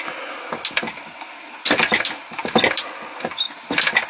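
Sharp, light clicks, single or in small groups about once a second, as the flywheel of an Enjomor model hit-and-miss engine is turned over by hand during an ignition test, the removed spark plug sparking across its gap.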